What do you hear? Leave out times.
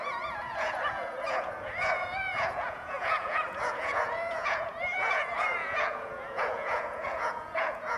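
A team of harnessed sled dogs barking, yipping and yelping over one another in a dense, unbroken chorus, the excited clamour of sled dogs standing hitched and waiting to run.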